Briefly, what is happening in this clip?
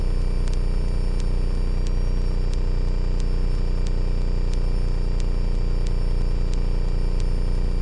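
Carbon Cub FX-3 light aircraft's piston engine and propeller running at steady power in flight, a constant many-toned drone with a faint high whine above it.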